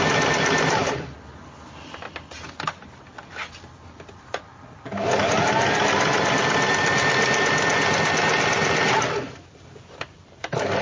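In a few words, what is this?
sewing machine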